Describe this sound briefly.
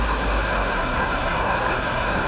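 ACEMAGIC AD15 mini PC's cooling fan running under full CPU load: a quiet, steady airy hiss with a few faint high tones, measured at about 35 dBA at 30 cm.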